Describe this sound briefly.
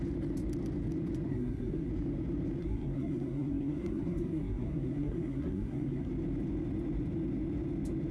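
Steady cabin noise inside a Boeing 737-800 on descent: the low, even drone of its CFM56-7B engines and the airflow over the fuselage, heard from a window seat beside the wing.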